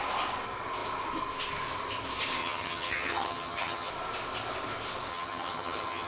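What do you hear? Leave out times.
Shower water running steadily and splashing, with irregular louder splashes.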